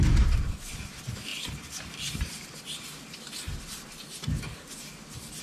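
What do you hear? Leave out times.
Hand work refitting a car's tie rod end.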